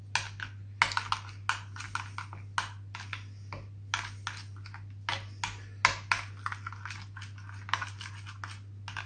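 Metal spoon stirring a thick yogurt-and-spice marinade in a glass bowl, clinking and scraping against the glass in irregular taps a few times a second, over a steady low hum.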